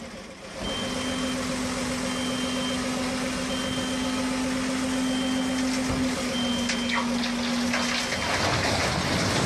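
Iveco tipper truck running with a steady hum as its hydraulics raise the dump body, with a high warning beep sounding about every second and a half. In the last two seconds the load of large stone blocks slides out of the tipped body with a heavy grinding rumble.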